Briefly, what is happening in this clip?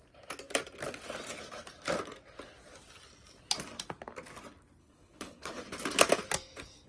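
Clear plastic packaging being cut with a utility knife and pulled apart, crackling and rustling, with many scattered sharp plastic clicks and knocks as a plastic whack-a-mole toy is handled.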